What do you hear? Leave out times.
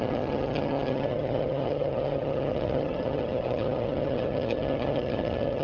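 International tractor engine running steadily under load, driving a rear-mounted PTO rotary tiller through dirt.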